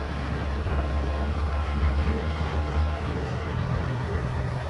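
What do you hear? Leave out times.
Diesel engine of a semi truck running under load as it tows an empty lowboy trailer across a gravel lot.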